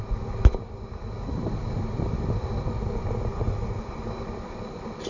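Wind buffeting an action camera's microphone: a low, uneven rumble, with a single knock about three quarters of half a second in.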